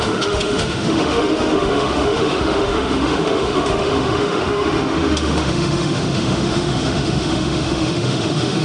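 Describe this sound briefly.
Gas wok burner running with a steady rush under flat rice noodles sizzling in a wok being tossed.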